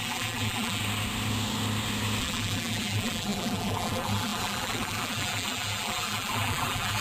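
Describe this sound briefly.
John Deere C670 combine harvester working through a rapeseed crop: engine and threshing machinery running steadily with a constant low hum and several steady whining tones.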